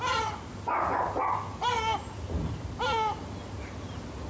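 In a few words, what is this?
animal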